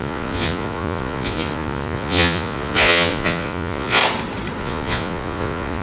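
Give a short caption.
Sharp clicks and scrapes of a small tool prying metal staples out of a cardboard box's flaps.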